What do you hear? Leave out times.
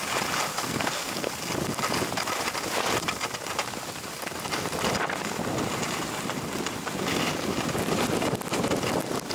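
Skis scraping and hissing over groomed, hard-packed snow on a downhill run, with wind on the microphone.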